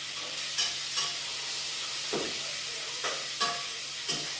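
Food frying with a steady sizzle in a pan on a wood-fired stove, while a utensil scrapes and knocks against the pan as it is stirred, about eight times at uneven intervals; the loudest knock comes near the end.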